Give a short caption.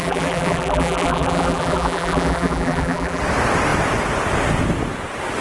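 Ocean surf breaking and washing up a sandy beach, a steady wash of noise that swells and eases as waves come in. Wind buffets the microphone throughout.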